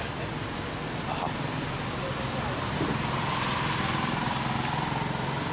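A road vehicle's engine passing nearby: a steady low hum that grows louder to a peak about two thirds of the way through, then eases off.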